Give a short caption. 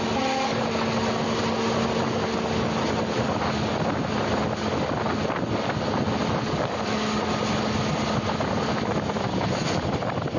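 Diesel railcar pulling away, heard from an open window.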